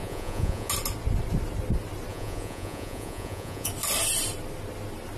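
Metal serving utensil clinking against a ceramic plate and pot while cooked trotter pieces are laid onto rice: a sharp clink a little over half a second in, a few soft low knocks, and a short clatter about four seconds in.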